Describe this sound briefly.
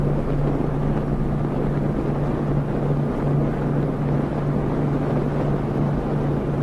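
Wind buffeting a camera mounted on the roof of a moving car, a steady rushing noise over a constant low hum of the car and road.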